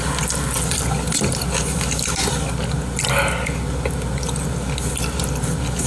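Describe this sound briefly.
Close-up eating sounds: chewing on a mouthful of hangover soup with glass noodles.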